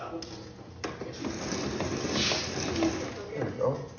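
A fabric roller blind being rolled up by hand, its roller mechanism running with a dense rattle for about two and a half seconds, starting with a click about a second in.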